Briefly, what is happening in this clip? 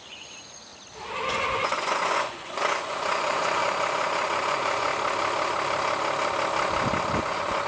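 A large truck engine running steadily.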